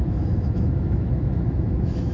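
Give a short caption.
Steady low rumble inside an airliner cabin on approach to landing.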